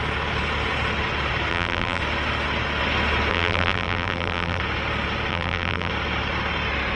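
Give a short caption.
Heavy rotator wrecker's diesel engine running steadily while it powers the boom hydraulics that hold and slowly swing a loaded cement mixer truck.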